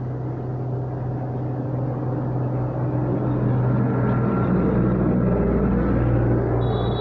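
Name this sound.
vehicle engine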